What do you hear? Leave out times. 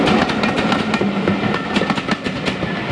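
BR Class 33 diesel locomotive D6515, its Sulzer eight-cylinder engine under power as it approaches and passes hauling coaches.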